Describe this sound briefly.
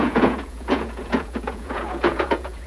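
Luggage and gear being shifted and pulled out of a car trunk.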